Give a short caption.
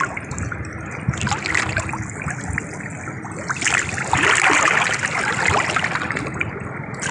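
Water splashing and trickling as a gill net with fish in its mesh is hauled up out of shallow water, with a few louder splashes.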